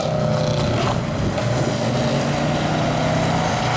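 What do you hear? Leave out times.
Performance cars accelerating hard away one after another, their engines revving up and dropping back through the gears.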